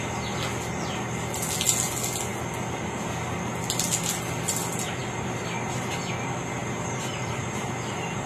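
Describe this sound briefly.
Outdoor ambience: faint bird chirps and a steady, high insect hum.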